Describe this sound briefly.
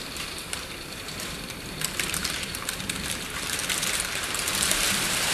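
Crumpled plastic sheeting crinkling and rustling as a body moves in it, a dense crackle that swells and fades.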